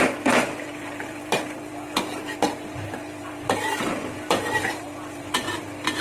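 Metal spatula scraping and clanking against a metal wok while stirring spice paste with lemongrass and ginger frying in oil, irregular sharp strokes over a low sizzle.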